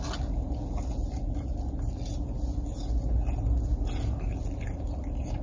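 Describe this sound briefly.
A person chewing a mouthful of burger with the mouth closed: soft, irregular mouth clicks and smacks over a steady low hum.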